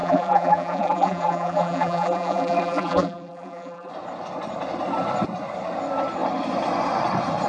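Crawler bulldozer working, its diesel engine running and its steel tracks moving. The sound drops suddenly about two and a half seconds in, then builds steadily louder again.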